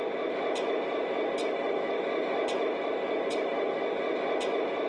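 O-scale model diesel locomotive's MTH Proto-Sound 3.0 sound system playing an EMD SD40-2 diesel sound file through its small onboard speaker: a steady engine idle with no deep bass and a short sharp tick about once a second.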